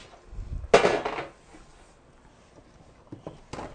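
A metal baking sheet set down on the countertop with one sharp clatter about half a second in, briefly ringing; two light knocks follow near the end.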